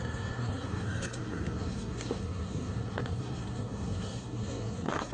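A knife and hands working a raw chicken gizzard on a banana leaf: a few faint scattered clicks, then a quick run of sharp crackling taps about four and a half seconds in, over steady low background noise.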